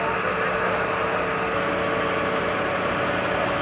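Steady mechanical drone with a constant hum over a hiss: fire engine pumps running while hoses spray water onto the fire.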